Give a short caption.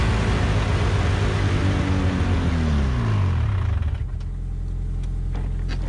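Ski-Doo MX Z Rev 800 snowmobile's two-stroke twin revving up and down as it is ridden up loading ramps.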